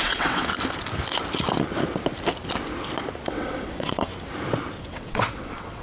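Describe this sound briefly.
Hatchet chopping a short log on a wooden chopping block, splitting off kindling: dozens of sharp chops at an uneven pace, some close together in pairs.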